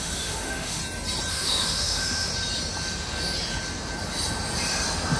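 Freight train of open-top hopper and gondola cars rolling past at a level crossing: a steady rumble of wheels on rail, with a thin, steady high-pitched tone over it.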